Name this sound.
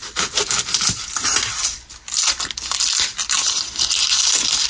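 knife chopping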